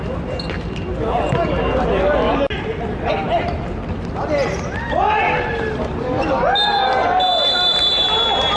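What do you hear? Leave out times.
Seven-a-side football on a hard court.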